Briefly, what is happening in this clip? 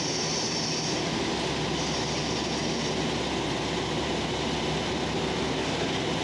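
JNR KiHa 40-series diesel railcars running at crawling speed as they draw to a stop at the platform, with a steady diesel engine rumble.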